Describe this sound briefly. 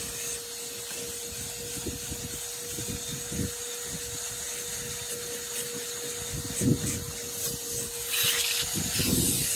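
DeWalt DXV38S wet and dry vacuum switched on.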